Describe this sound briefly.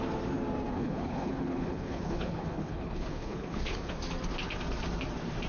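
Dennis Dart SLF single-deck bus on the move, heard from inside the saloon: a steady engine drone and drivetrain hum.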